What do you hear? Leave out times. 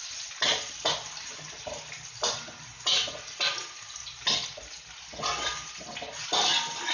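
Slotted metal spatula scraping and clacking against a metal wok in irregular repeated strokes as sliced red onion and garlic are stir-fried in oil, with a steady sizzle underneath. The onion and garlic are being fried until wilted.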